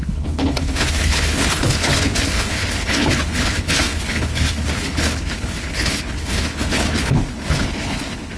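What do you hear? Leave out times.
Aspen wood-shaving bedding rustling and pattering as it is scooped and poured.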